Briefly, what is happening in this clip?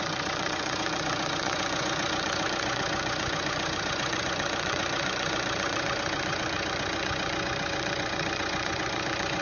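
Renault Captur's 1.5 dCi 90 four-cylinder common-rail turbodiesel idling steadily, heard close up in the engine bay: an even diesel injection tick that runs smooth and fairly quiet, from its newer injection system.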